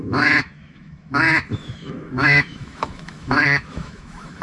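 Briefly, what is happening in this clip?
Duck call blown to lure ducks in.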